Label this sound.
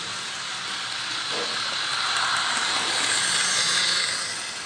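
model train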